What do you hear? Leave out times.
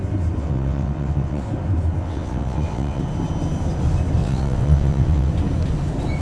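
Steady low rumble of a tram in motion, heard from inside the car.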